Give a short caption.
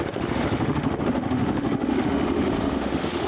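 Boeing CH-47 Chinook tandem-rotor helicopter passing close overhead, its twin rotors giving a loud, fast chopping beat.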